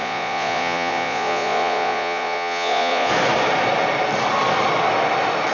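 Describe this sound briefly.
Pickup basketball game echoing in a large gym.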